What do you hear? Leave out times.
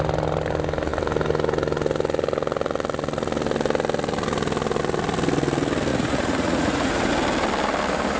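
Eurocopter AS350 Écureuil helicopter flying with a concrete bucket slung beneath it on a long line: loud, steady rotor beat and turbine sound.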